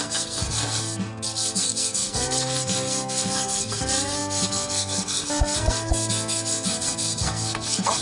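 Hand wire brush scrubbing a fresh stick weld bead on steel plate in rapid back-and-forth strokes, cleaning off the slag after welding. Two sharp knocks about five and a half seconds in.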